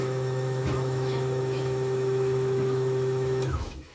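Motor of a CNY portable embroidery machine spinning up and running steadily at one pitch, driving the bobbin winder, then slowing and stopping about three and a half seconds in; a single click about a second in.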